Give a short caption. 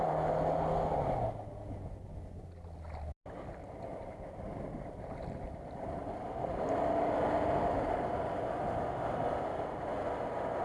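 An SUV engine revving and pulling through shallow floodwater.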